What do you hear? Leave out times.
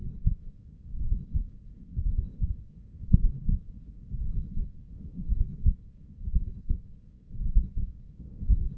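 Heartbeat.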